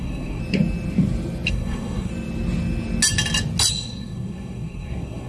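Steel wrench clinking against the metal cap and fittings of a Y-type strainer as the cap is loosened: a few light clicks, then a quick run of metallic clinks about three seconds in and one sharper ringing clink right after.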